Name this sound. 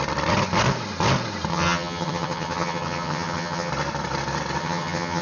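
car engine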